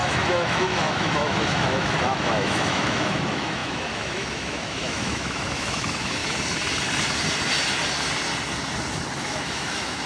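Airbus A380-841's four Rolls-Royce Trent 970 turbofans running as the airliner rolls along the runway: a steady jet engine noise that eases slightly about three and a half seconds in.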